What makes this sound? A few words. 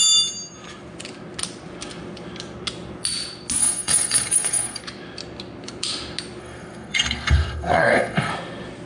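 ratchet wrench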